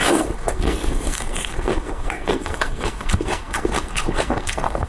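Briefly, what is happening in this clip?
Close-miked chewing of soft, glazed red-braised pork belly: a continuous run of wet mouth clicks and smacks.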